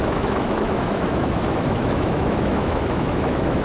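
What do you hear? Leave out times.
Storm ambience: a steady rush of wind, rain and surf, even throughout with no distinct events standing out.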